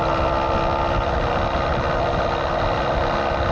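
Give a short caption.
Motorized bicycle's small engine running at speed.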